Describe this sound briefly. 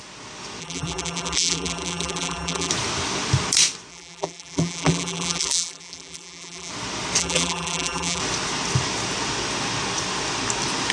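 Small sharp plastic clicks and taps as the LG Optimus 7 smartphone's side buttons and housing parts are handled and pressed together during reassembly, spread irregularly with a few louder snaps, over a steady low background.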